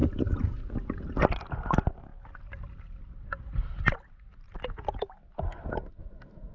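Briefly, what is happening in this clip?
Underwater sound heard through a camera's waterproof housing: irregular sharp clicks and knocks.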